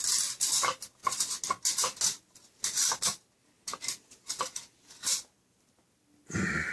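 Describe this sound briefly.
Metal parts of a Wilson Combat magazine tube extension for a shotgun being handled and fitted: irregular clicks and rattles as the tube, spring and follower are worked by hand.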